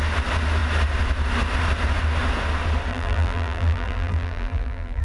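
Wind rumble and road noise on a car-mounted camera while driving. The hiss thins and the level falls over the last couple of seconds as the car slows.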